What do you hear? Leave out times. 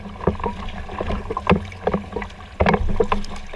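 A folding kayak being paddled: paddle strokes dipping and splashing, with a steady run of irregular sharp knocks and clicks.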